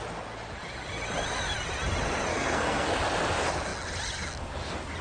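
Small waves breaking and washing up a sandy beach: the rush of the surf swells about two seconds in and eases off after about four seconds.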